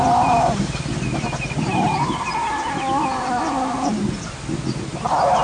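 Lion cubs growling at one another while fighting over their mother's milk: a drawn-out growl ending under half a second in, another from about one and a half to three and a half seconds in, and a shorter one near the end.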